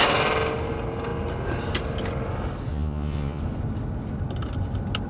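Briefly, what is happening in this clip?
Very loud Ford Mustang exhaust, heard from inside a following car as the Mustang accelerates.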